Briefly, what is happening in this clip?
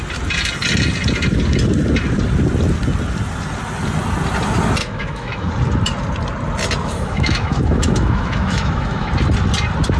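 Wind buffeting the microphone of a phone in a bicycle handlebar mount during a ride, with rattles and knocks from the mount and bike jolting over bumps.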